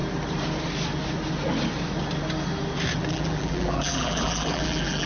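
Car engine idling steadily, heard from inside the cabin, with a short burst of noise about four seconds in.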